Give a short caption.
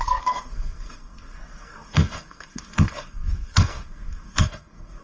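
A hatchet chopping a slaughtered sheep's leg into pieces.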